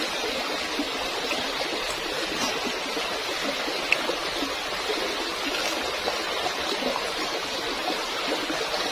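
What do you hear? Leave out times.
Shallow stream running over rocks, a steady, even rush of water, with a couple of faint clicks.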